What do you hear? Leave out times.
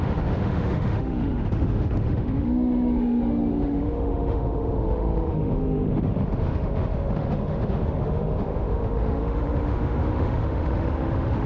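Onboard sound of a 400-class racing motorcycle's engine with heavy wind rush over the microphone.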